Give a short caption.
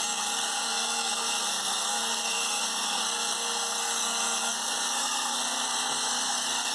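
Electric drill running at a steady speed, spinning a wooden lure blank mounted on a threaded rod, with a strong high hiss over the motor hum.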